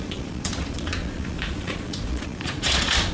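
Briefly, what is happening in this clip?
A knife cutting through a sheet of kaju katli topped with silver leaf, its blade pressing down onto the plastic sheet beneath.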